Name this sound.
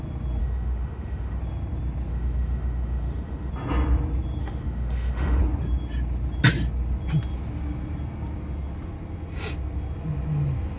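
truck engine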